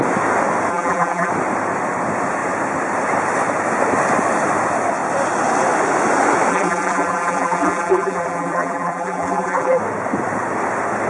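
Small waves washing against the shoreline, with steady wind blowing across the microphone.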